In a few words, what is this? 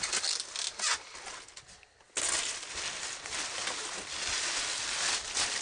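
plastic wrap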